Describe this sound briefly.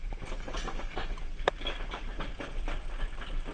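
Mountain bike tyres rolling over the plank deck of a steel truss bridge: a loud, uneven rattling clatter of the boards under the wheels, with wind rumble on the microphone.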